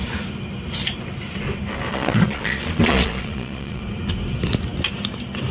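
Scattered light clicks and a couple of knocks of small objects handled on a workbench, over a low steady hum.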